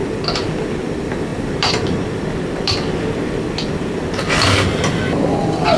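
Wire spider strainer ticking against the side of a stainless steel wok as greens are stirred in hot blanching water: a handful of light metallic taps about a second apart, with one longer, louder swish of water and leaves about two-thirds of the way through.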